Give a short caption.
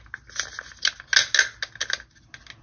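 Plastic HO-scale model diesel locomotive (Lima DB V 221) being handled and set onto sectional track: irregular sharp clicks and taps of plastic and metal parts, with faint rubbing between them.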